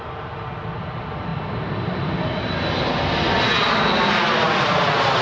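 Boeing 737-400's twin CFM56-3 turbofan engines at takeoff power as the jet rolls down the runway, rotates and lifts off. The roar grows steadily louder, with a thin high whine over it.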